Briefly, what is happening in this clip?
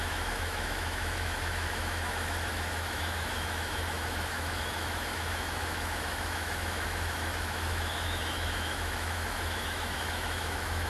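Diesel railcar engines idling steadily with a low hum while the train stands at the platform waiting to depart.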